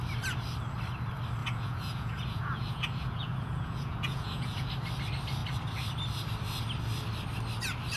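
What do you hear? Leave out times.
Birds squawking and calling on and off.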